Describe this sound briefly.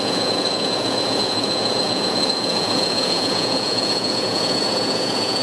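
Class 20 diesel-electric locomotive's English Electric eight-cylinder engine running steadily as the locomotive moves, with a high turbocharger whistle over it. The whistle rises slightly and holds.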